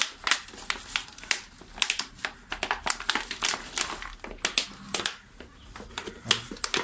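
Thin plastic PET bottle crackling and crinkling in irregular sharp crackles as hands grip and handle it, with soil crumbled into it.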